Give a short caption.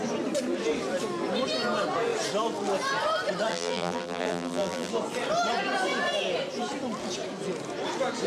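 Many people talking at once: the indistinct chatter of spectators around a boxing ring in a gym hall.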